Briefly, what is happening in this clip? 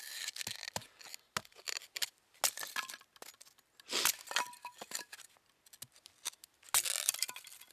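A hatchet splitting kindling on a wooden chopping block: repeated sharp knocks and cracks as the blade strikes and the thin sticks split off, coming at an uneven pace with short pauses between runs of blows.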